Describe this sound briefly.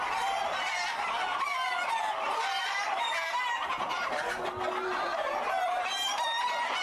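A large flock of White Leghorn chickens, hens and roosters together, clucking and cackling in a steady, dense chorus of overlapping calls, with roosters crowing now and then.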